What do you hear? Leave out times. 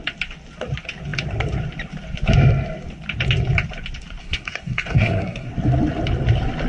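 Water sloshing and bubbling around a camera in an underwater housing, with many irregular sharp clicks and knocks.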